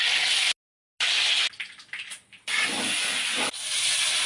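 Hot oil sizzling loudly as a marinated chicken piece is lowered into a kadai. The sound drops out abruptly for about half a second near the one-second mark. Later, water poured into a wok of frying onions hits the hot oil with a long, steady hiss.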